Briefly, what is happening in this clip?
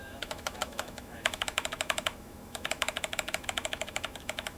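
Typing on a Royal Kludge RK104 Plus mechanical keyboard with its stock keycaps: a fast clatter of keystrokes in runs.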